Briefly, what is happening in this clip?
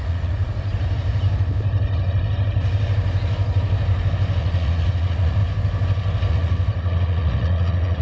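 Diesel locomotive engine running with a steady low drone as the train approaches.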